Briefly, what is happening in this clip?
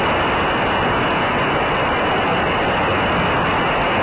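Senior Telemaster radio-control model airplane in flight, heard from a camera on board: a loud, steady rush of motor, propeller and wind noise that holds the same pitch throughout.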